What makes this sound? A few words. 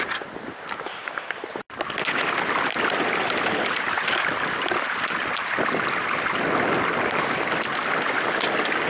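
stream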